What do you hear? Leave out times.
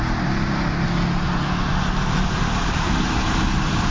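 Mercedes-AMG GT under full-throttle acceleration from low speed, heard from inside the cabin.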